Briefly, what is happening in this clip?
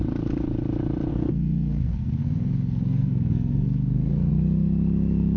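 Dirt bike engine running at a steady, even pitch while riding.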